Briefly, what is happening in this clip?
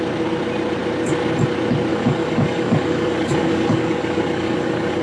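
A motor or engine running steadily, giving a constant hum.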